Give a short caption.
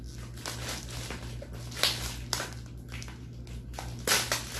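Plastic packing tape and wrapping crinkling as a taped parcel is pulled open by hand, with a plastic bag rustling inside.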